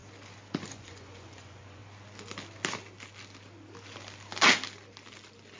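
Thin black plastic wrapping crinkling as it is pulled and torn open by hand, with a few sudden sharp rips, the loudest about four seconds in.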